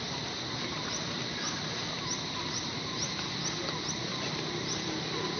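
Forest ambience: a steady high insect drone, joined about half a second in by a run of quick, high rising chirps, about three a second. A single click sounds at the very start.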